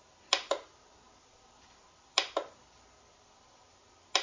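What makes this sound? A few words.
push button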